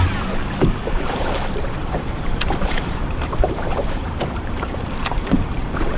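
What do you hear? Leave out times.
Water lapping and slapping against the hull of a bass boat, over a low steady rumble, with scattered small clicks and knocks throughout.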